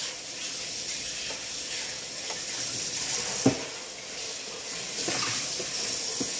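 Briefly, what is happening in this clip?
Kitchen tap running steadily into the sink.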